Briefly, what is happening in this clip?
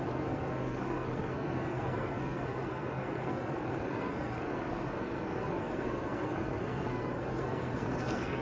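Steady road and engine noise inside a car cruising at about 90 km/h on a motorway: an even tyre rumble over a low, constant drone.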